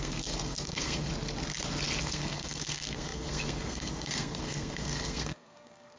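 Crisp baked crust of a shio-pan salt butter roll crackling and crinkling in quick irregular clicks as hands squeeze and tear it open, over a low steady hum. The sound cuts off suddenly near the end.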